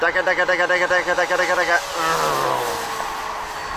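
A man's voice imitating a Spitfire's Merlin engine, a fast rhythmic "dugga dugga dugga" for nearly two seconds, then a falling note. A faint steady whine from the model's electric motor runs underneath.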